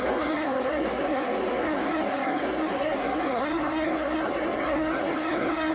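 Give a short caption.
Steady mechanical drone inside the cab of a Conrail SD60M diesel-electric locomotive, with a couple of steady hum tones over an even rushing noise: the locomotive idling.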